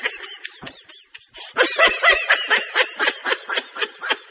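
Women laughing in rapid, high-pitched giggles, easing off about half a second in and building up again about one and a half seconds in.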